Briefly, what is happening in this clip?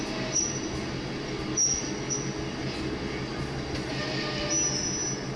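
Model train locomotives rolling along the layout's track, giving a steady motor hum and wheel rumble. High wheel squeals cut in briefly a few times.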